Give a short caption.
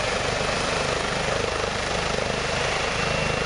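Airbus Helicopters EC135's twin turboshaft engines and main rotor running on the ground at high power, a steady, loud rush of rotor and turbine noise.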